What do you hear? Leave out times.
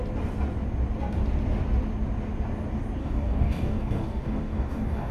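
Piccadilly line 1973 Tube Stock train heard from inside the carriage while running: a steady rumble of wheels on rail with irregular clicks and knocks over the rail joints.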